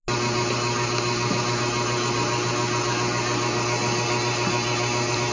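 Steady low hum with an even hiss over it, coming in a moment after the start and running unchanged.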